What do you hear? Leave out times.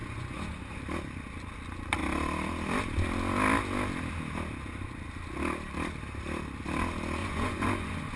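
Dirt bike engine on a trail ride, revving up and falling back again and again as the throttle opens and closes, with rattling and knocks from the bike over the rough ground.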